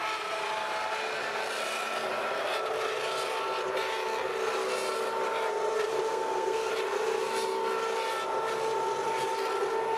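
Handheld stick blender running steadily in a crock of soap batter, its motor giving a continuous whine over the churning of the liquid. It is mixing the melted oils and lye solution toward trace.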